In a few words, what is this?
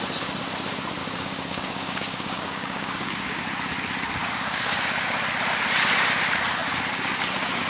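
fish splashing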